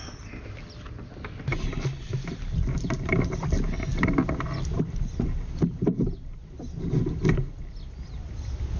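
Irregular knocks, clatters and thumps as a freshly netted flathead is brought aboard a plastic fishing kayak and clamped in a lip grip, the handling getting busy about one and a half seconds in.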